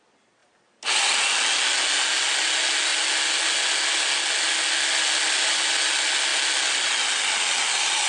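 Lotus corded electric jigsaw switched on about a second in and running steadily at full speed with no load, its motor and reciprocating blade making a loud, even sound.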